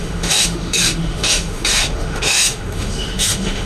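Metal spoon scraping and stirring wheat flour around a steel kadhai as the flour is roasted in ghee, about two scrapes a second, somewhat uneven.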